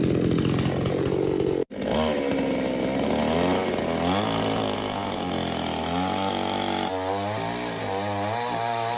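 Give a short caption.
Two-stroke chainsaw running.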